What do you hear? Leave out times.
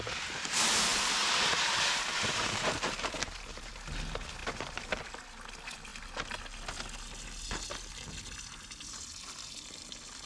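Water from a garden hose running into a plastic tub as uncooked rice is poured in from a bag.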